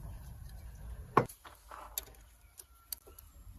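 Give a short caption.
A series of short squirts from an aerosol can of penetrating oil, sprayed through its straw onto a rusted nut and bolt.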